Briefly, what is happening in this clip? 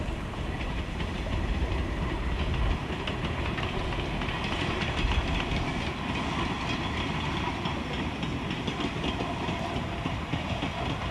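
Small freight train of an ED20 electric locomotive and wooden goods wagons passing, the wheels clicking and clattering over the rail joints.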